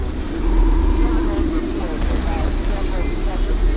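A deep, steady rumble with indistinct, muffled voices over it.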